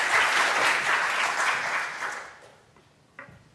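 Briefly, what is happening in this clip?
Audience applauding.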